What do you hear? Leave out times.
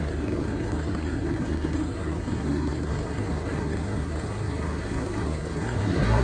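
Boat motor running steadily under way.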